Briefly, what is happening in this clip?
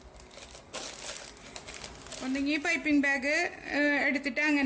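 Clear plastic zip-lock bag crinkling as it is handled and pulled down over a ceramic mug.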